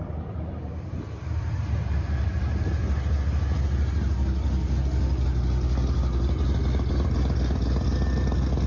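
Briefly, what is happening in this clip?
Loud Mustang exhaust.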